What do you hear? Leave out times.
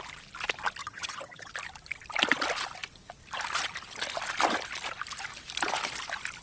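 Hands sloshing and splashing in shallow muddy water while feeling for fish, in irregular bursts.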